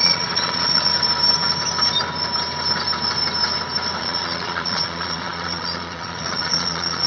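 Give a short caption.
Hitachi hydraulic excavator working under load, its diesel engine running with a steady high hydraulic whine as the arm swings and shakes a large stump.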